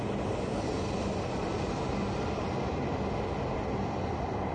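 E5-series Shinkansen trains moving past the platform edge, a steady loud rumble and rush of wheels on rail.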